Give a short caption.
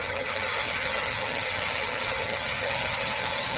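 Magic Bullet blender motor running steadily at full speed, blending a wet marinade of herbs, onion, garlic and sauces into a puree.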